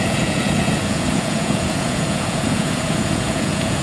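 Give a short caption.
Cane sugar syrup bubbling steadily as it comes to the boil in a stainless steel saucepan over a gas flame.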